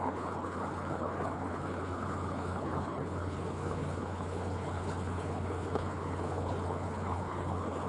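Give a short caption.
Class 66 diesel-electric locomotive's two-stroke EMD V12 engine running with a steady low drone as it slowly hauls an intermodal container train past.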